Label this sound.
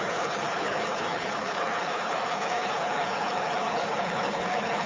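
helicopter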